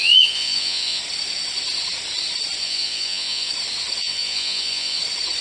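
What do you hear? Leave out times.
Outdoor nature ambience: a steady high insect buzz with short bird chirps over it, many of them rising in pitch.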